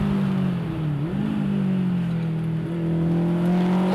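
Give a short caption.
Rally car engine driven hard on a special stage, heard from inside the cabin.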